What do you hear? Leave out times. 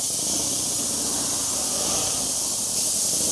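Steady hiss of wind and road noise on a motorcycle-mounted microphone while riding slowly between stopped cars, with the bike's engine humming low underneath.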